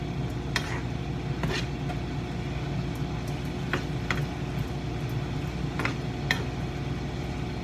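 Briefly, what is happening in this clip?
Spatula clicking and scraping against a frying pan at irregular moments while chicken strips and cabbage are stir-fried, with sizzling over a steady low hum.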